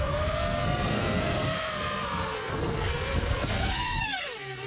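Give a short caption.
GEPRC Mark4 FPV quadcopter with T-Motor F60 brushless motors whining in flight, the pitch rising and falling with the throttle.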